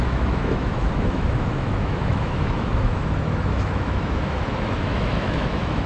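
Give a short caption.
Steady outdoor noise: an even hiss over a low rumble.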